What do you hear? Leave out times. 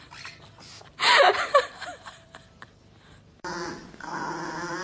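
Chihuahuas whining, yipping and growling.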